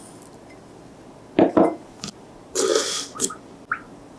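Small kitchen handling sounds: two sharp knocks in quick succession about one and a half seconds in, then a short rustle and a few light plastic clicks as the whisk head of a meringue maker is fitted into its frosted plastic cup.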